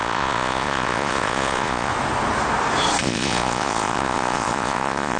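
BMW 3 Series engine idling steadily, with one sharp thump a little over three seconds in.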